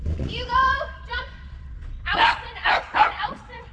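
A small dog barking during an agility run, with a quick run of sharp barks in the second half. A handler's voice calls out over it.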